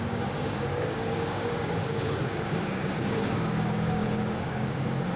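Steady low mechanical rumble with a wavering hum that swells about three and a half seconds in.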